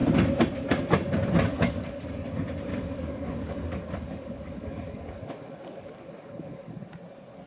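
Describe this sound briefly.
CPTM Série 1700 Mafersa electric multiple unit passing close by, its wheels clattering rhythmically over rail joints.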